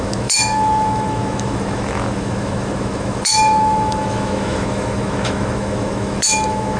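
Golden tuning fork of traditional Chinese ear cleaning struck three times, about three seconds apart. Each strike is a sharp clink followed by a clear tone that rings for about a second and fades.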